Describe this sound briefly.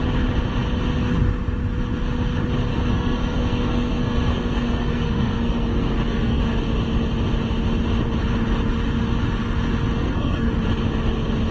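2003 Yamaha R6's inline-four engine running at a steady cruise.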